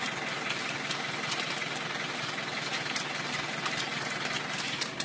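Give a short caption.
An engine running steadily.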